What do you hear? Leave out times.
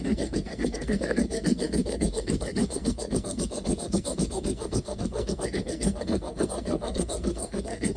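Coin scratching the coating off a scratch-off lottery ticket's winning-numbers area.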